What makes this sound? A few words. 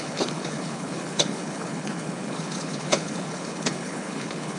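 clicks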